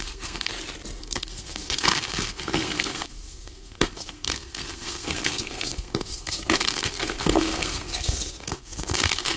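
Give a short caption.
Fresh plain white gym chalk blocks crushed and crumbled by hand in a bowl of loose chalk powder: soft, dense powdery crunching broken by frequent sharp snaps as pieces crack apart.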